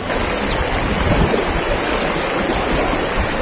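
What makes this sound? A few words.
ambient noise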